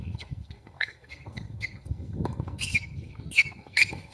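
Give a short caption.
Tennis ball hits and bounces on a court: sharp pops, each with a brief ringing tone.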